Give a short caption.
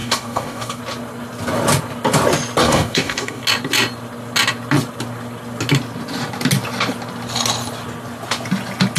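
Irregular clinks and knocks of pots and utensils being handled while cooking, over a steady low hum.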